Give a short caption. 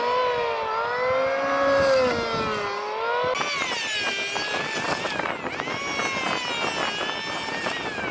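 Electric hand planer running under load as it shaves bark and wood off a round log, its motor whine sagging and recovering in pitch as the blades bite.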